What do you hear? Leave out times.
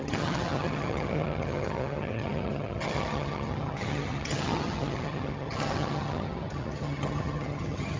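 Badminton being played in an indoor sports hall: scattered thuds of shoes on the court and racket hits, echoing in the hall, with voices murmuring in the background.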